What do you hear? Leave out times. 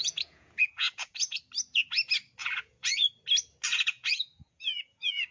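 Long-tailed shrike (cendet) singing.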